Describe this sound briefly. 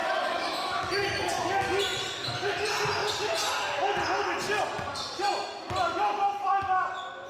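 Basketball game play on a hardwood gym floor: the ball bouncing and sneakers squeaking in short, sliding chirps, with players' voices, all echoing in the large gym.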